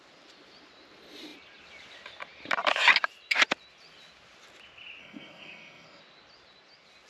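A bushcraft knife is pushed back into its moulded plastic sheath: a short scraping slide about two and a half seconds in, then a sharp click as the blade locks home.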